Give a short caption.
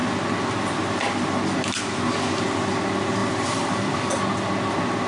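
Cooked mud crab being cut and picked from its shell with scissors: a few sharp clicks and snaps of blade and shell over a steady background hum.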